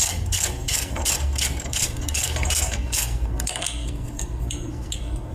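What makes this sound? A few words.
ratchet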